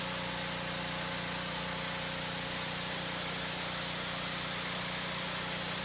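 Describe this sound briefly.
Gas pressure washer with a Honda GC190 single-cylinder four-stroke engine, running steadily under load, with the loud hiss of its fan-tip nozzle spraying water onto wooden deck boards.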